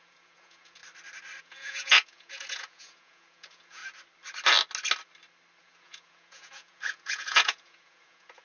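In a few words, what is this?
electric drill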